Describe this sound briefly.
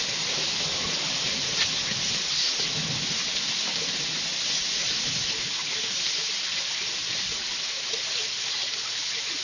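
Marinated chicken fillets sizzling steadily on an electric grill pan.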